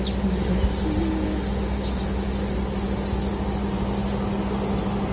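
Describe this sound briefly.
Outdoor morning ambience: a steady low hum with faint, scattered high chirping over it.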